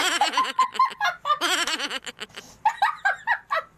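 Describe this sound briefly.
Women laughing hard in repeated fits of quick ha-ha pulses.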